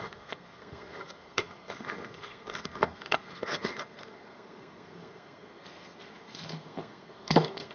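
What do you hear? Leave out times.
Hands handling satin ribbon and sewing tools on a table: soft rustles and small clicks.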